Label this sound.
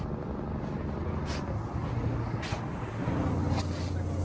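dump truck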